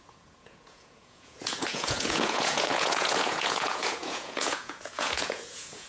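Crinkling and rustling of a plastic cat-treat bag, starting about one and a half seconds in as a dense run of crackles and tapering off near the end.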